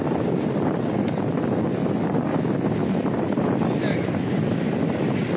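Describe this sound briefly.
Steady rush of wind buffeting a handlebar-mounted camera's microphone as a Decathlon Triban RC 100 road bike is ridden at speed, mixed with tyre and road noise and passing city traffic.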